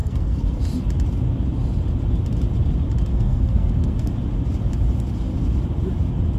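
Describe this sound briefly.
Steady low engine and road rumble inside a GO Transit coach bus cruising on the highway.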